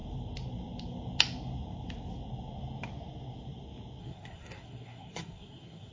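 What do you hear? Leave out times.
Sharp clicks and snaps of small plastic and metal phone parts as an internal cover plate is unclipped and lifted off an opened Oppo Reno 3 smartphone.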